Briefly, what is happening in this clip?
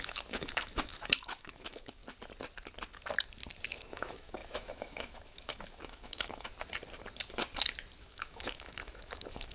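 A person chewing and biting food close to the microphone, with frequent crunches and small mouth clicks.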